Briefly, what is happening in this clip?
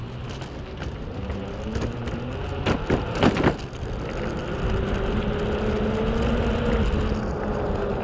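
Mototec 600W electric skateboard's motor whining as it rides, its pitch slowly rising and falling with speed, over a steady rumble of the airless rubber wheels on asphalt.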